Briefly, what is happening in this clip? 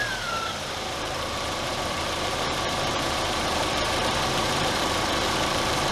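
2004 Volkswagen Passat's 1.8-litre turbo four-cylinder engine being started: a short burst of starter cranking.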